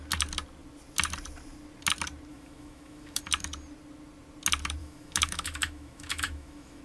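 Computer keyboard keystrokes in short clusters of two or three clicks, coming every second or so, over a low steady hum.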